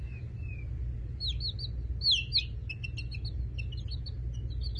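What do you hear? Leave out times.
Young chickens peeping.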